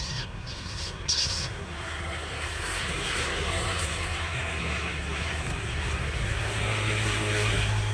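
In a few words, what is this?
motor hum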